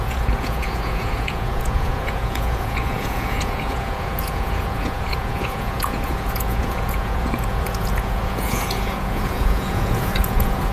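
A person chewing spinach salad close to the microphone, with scattered small clicks from the mouth. A steady hum runs underneath.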